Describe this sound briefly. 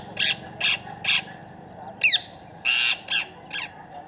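Rose-ringed parakeets calling.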